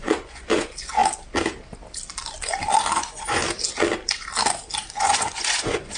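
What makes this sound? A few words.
ice crunching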